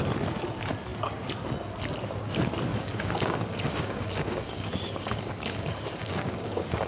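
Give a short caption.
Fingers mashing and mixing rice with bhorta on a metal plate, with mouth chewing sounds and scattered sharp little clicks of the fingers and rings against the plate.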